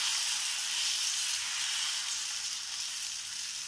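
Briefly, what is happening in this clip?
Dosa batter sizzling and hissing on a hot tava as it is ladled on and spread in circles. The hiss slowly fades.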